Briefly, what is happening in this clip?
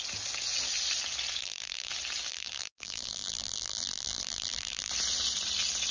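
Smoked sausages sizzling and crackling in hot oil in a skillet as they are turned with tongs.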